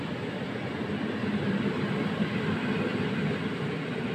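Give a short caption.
PKP Intercity passenger coaches rolling past as the electric-hauled train pulls out of the station, with steady wheel-on-rail noise.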